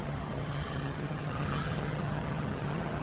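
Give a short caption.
Motorcycle riding in city traffic.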